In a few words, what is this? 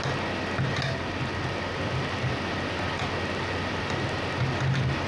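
lock pick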